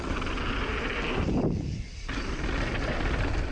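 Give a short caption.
Wind rushing over a helmet-mounted action camera and mountain-bike tyres rumbling over a dirt trail during a fast descent. The noise drops out briefly several times.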